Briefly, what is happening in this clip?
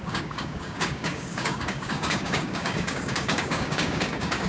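R142 subway train passing along the elevated steel structure, its wheels clattering in rapid clicks over the rail joints.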